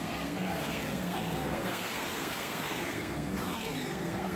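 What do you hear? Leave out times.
Modified race cars' V8 engines running around a short flat track, a pack of engines whose pitch rises and falls over and over as cars pass close by and move away.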